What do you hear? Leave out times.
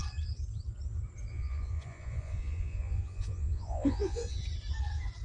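Outdoor ambience of scattered bird chirps and calls, a few of them longer, over a steady low rumble.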